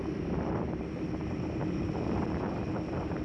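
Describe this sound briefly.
Wind rushing over the microphone while riding along a road, with a vehicle engine humming steadily underneath.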